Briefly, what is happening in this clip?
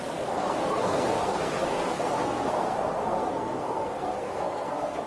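Ocean surf.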